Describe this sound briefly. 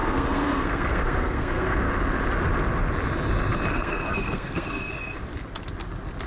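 Dualtron Thunder electric scooter ride.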